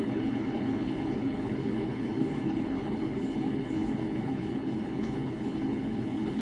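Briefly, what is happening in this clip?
A steady low mechanical hum runs throughout.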